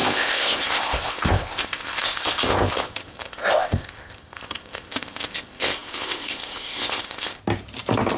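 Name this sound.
plastic wrap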